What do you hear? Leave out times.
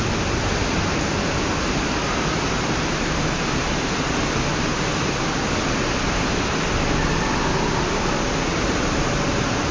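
Loud, steady rush of falling water: an even, unbroken noise with no let-up.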